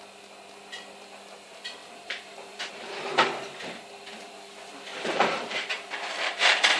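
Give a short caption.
Handling noise: a series of sharp knocks and clicks.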